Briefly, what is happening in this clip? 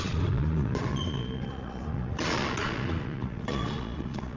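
Doubles badminton rally.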